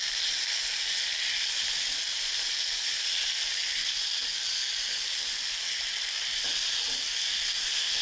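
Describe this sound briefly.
Boiled cassava (mogo) cubes sizzling in hot oil with mustard seeds and green chillies, stirred with a wooden spoon in a saucepan.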